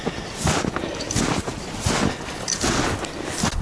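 Footsteps in snow at a walking pace, about one step every 0.7 seconds.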